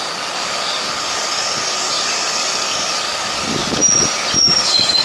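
Outdoor daytime ambience with songbirds: a rapid high trill, then clear high whistled notes in the second half. From about three and a half seconds in, low rumbling bumps on the microphone are the loudest sound.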